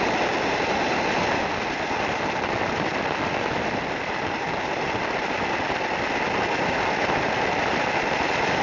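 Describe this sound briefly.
Steady rushing roar of freefall wind over the camera flyer's microphone, with no break or change.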